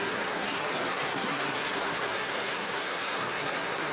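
Small waves breaking and washing up a sandy beach: a steady hiss of surf, with some wind on the microphone.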